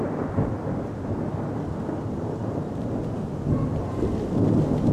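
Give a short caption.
A long roll of thunder from a thunderstorm.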